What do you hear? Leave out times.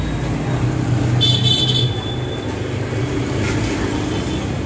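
Road traffic: a steady low rumble of passing vehicles.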